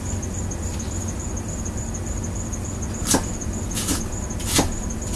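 Kitchen knife cutting a green bell pepper on a cutting board. After about three seconds of only a steady low hum and faint high whine, four short knife strokes come about 0.7 s apart, the second one lighter.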